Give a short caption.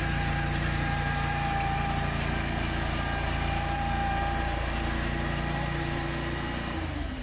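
John Deere X738 lawn tractor engine climbing a steep slope.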